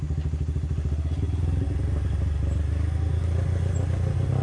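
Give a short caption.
Motorcycle engine running while riding.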